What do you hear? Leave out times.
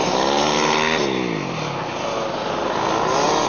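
Off-road motorcycle engines running and revving under a steady rushing noise.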